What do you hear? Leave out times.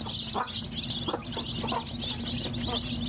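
A brood of young chicks peeping continuously in a dense high chorus, with short clicks among the calls.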